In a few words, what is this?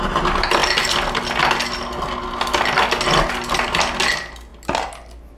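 ice cubes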